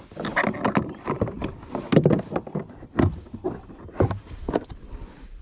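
Irregular knocks and clunks of hard plastic against a hollow plastic kayak hull as the pedal drive unit is handled and set into its well.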